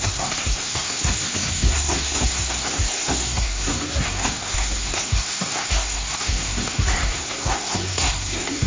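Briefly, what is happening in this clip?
Chopped onion, ginger and garlic with crushed whole spices sizzling in hot coconut oil in an aluminium kadai, a steady frying hiss. A steel spoon stirs through it, scraping and clicking against the pan.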